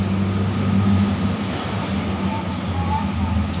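A steady low hum over outdoor background noise, with faint distant voices.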